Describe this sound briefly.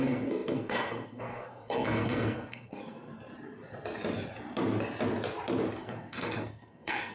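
Irregular metal clanks, knocks and taps as a pressure cooker is handled: its weight and lid are taken off and a ladle knocks about in the pot. A few of the knocks ring briefly.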